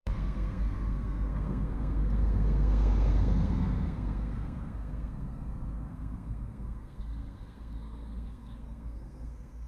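Outdoor roadside field sound: wind rumbling on the camera microphone, with a car passing that is loudest about two and a half seconds in.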